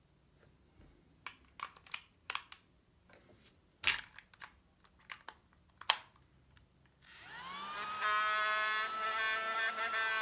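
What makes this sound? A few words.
vacuum cleaner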